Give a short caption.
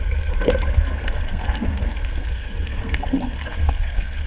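Underwater ambience: a steady low rumble of moving water with scattered faint clicks.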